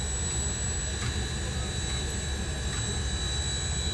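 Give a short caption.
Canadian Pacific 2816 'Empress', a Hudson-type steam locomotive, standing with steam venting in a steady roar over a low rumble.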